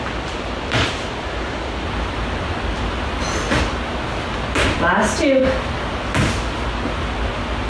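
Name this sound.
footsteps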